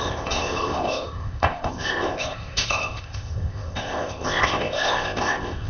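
Steel spoon stirring milk in an aluminium pan, scraping and clinking irregularly against the pan's sides and bottom.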